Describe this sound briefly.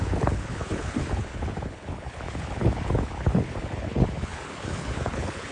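Small waves washing up onto a sandy shore, with wind buffeting the microphone in irregular low gusts.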